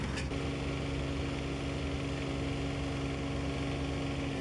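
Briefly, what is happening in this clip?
2006 Bobcat 323J mini excavator's diesel engine running steadily.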